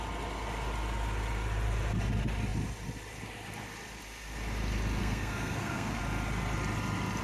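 Houseboat's engine running steadily, a low hum with a steady tone above it, dropping in level for a second or so about three seconds in.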